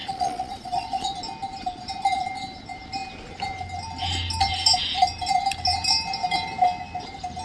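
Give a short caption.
Livestock bells on a flock of sheep and goats jingling and clanking steadily as the animals graze and move.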